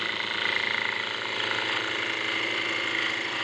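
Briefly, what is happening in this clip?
Homemade mini table saw, an old washing machine motor spinning a small circular blade, cutting a strip from a plywood board: a loud steady whine with a rasping edge.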